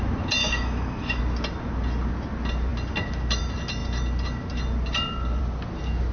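Light metallic clinks and taps of spacer washers and bolts against the steel flex plate as a torque converter is bolted up, the sharpest about half a second in and a few fainter ones after. A low steady hum runs underneath.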